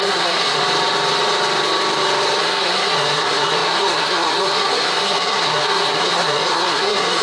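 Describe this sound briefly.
Ribbon mixer blender running steadily, a constant machine hum with a high whine over it, as its ribbon agitator turns a load of brown powder.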